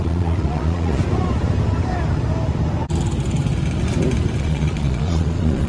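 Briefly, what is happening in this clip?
Dirt bike and four-wheeler engines running during a group ride, a heavy, steady low rumble throughout.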